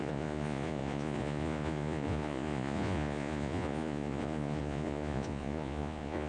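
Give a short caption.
Keisei 3000 series electric commuter train heard from inside the car, a steady rumble of wheels on rail with scattered rail-joint clicks.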